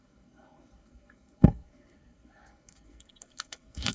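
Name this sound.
snake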